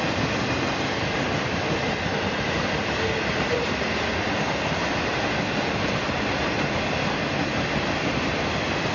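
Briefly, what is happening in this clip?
Railroad cars of a freight train rolling past: a steady, loud rumble of steel wheels on rail, with a faint high wheel squeal and occasional clicks.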